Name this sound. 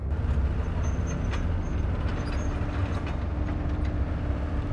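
tank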